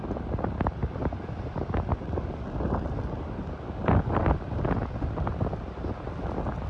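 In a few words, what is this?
wind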